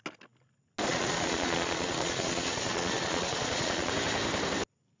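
A turbine helicopter running on the ground, its rotor noise under a steady high turbine whine. It starts abruptly about a second in and cuts off abruptly near the end. Just before it, a couple of light plastic clicks are heard as the toy is set down.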